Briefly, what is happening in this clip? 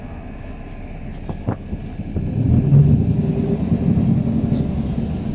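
Heard from inside the cabin of a 2019 MAN 18.310 city bus running on compressed natural gas, with a Voith automatic gearbox.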